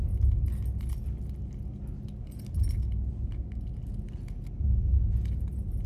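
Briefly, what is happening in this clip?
A bunch of keys on a ring jangling and clicking against a doorknob as a key is worked into its lock.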